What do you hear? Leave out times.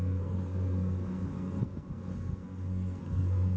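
Lawnmower engine running, a steady low drone that grows louder and fainter in turn.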